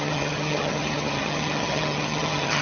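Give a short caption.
Industrial machinery running with a steady hum.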